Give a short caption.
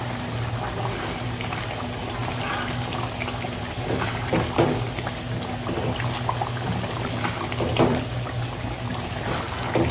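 Thick chicken curry bubbling in a metal pot, a steady wet bubbling over a low hum.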